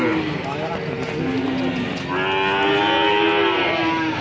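Several cattle mooing in long calls that overlap. One long, deep moo runs from about halfway through to near the end.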